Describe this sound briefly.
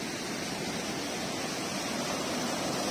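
Ocean surf breaking and washing over a rocky reef shore.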